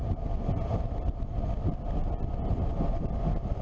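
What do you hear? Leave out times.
Motorcycle cruising at a steady speed, its engine a faint steady drone under constant wind rush on the microphone.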